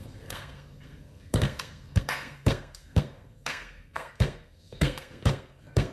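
A count-in before the brass enters: about ten sharp taps, roughly two a second, starting about one and a half seconds in.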